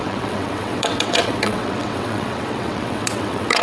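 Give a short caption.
Small clicks and taps of fishing tackle and hand tools being handled on a worktable.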